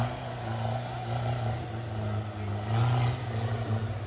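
Off-road vehicle engine running at low, fairly steady revs, with a few brief swells in level.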